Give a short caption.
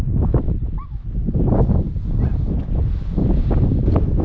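Wind buffeting the camera microphone: a loud, gusty rush heaviest in the low end, with a few brief dips between gusts.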